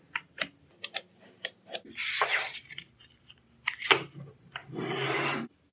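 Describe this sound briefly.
Small magnetic balls clicking sharply as they snap together, one after another at an irregular pace.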